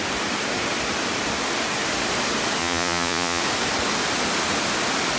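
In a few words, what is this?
waterfall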